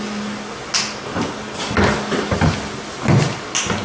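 A series of irregular knocks and thumps, about seven in all, starting about a second in, with a faint steady hum in the first second.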